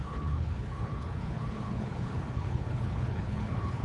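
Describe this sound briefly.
Reversing alarm of a fire department pickup backing a boat trailer down a launch ramp.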